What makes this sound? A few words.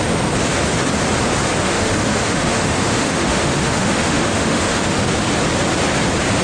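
creek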